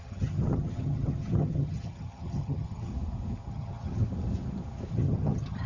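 Wind buffeting the microphone in gusts, with a few scattered soft thuds.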